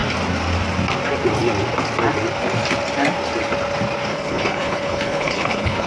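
Metal fork and spoon clicking against a bowl several times while eating noodles.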